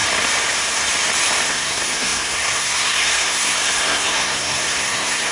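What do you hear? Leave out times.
Oxy-acetylene cutting torch with its cutting oxygen on: a loud, steady hiss as the jet burns through steel plate.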